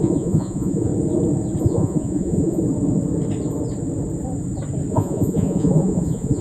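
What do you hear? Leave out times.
Chickens clucking softly and steadily.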